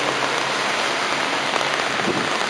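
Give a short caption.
Steady rain falling on wet paving and grass, an even hiss.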